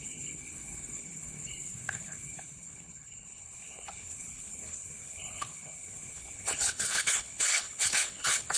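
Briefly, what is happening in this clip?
Knife scraping along a catfish's skin on a wooden cutting board.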